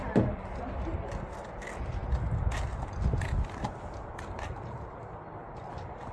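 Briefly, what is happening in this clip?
A horse's hooves knocking on a horse box's loading ramp and floor as it is loaded: scattered single knocks.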